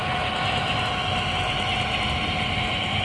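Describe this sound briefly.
Model Victorian Railways B class diesel locomotive running with its goods train: an engine sound whose low pitch steps and glides up and down, over a steady hum and the rolling hiss of wheels on track.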